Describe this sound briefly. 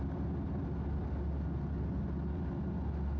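Diesel engine of a narrow-gauge forest-railway locomotive running steadily, heard from inside its cab.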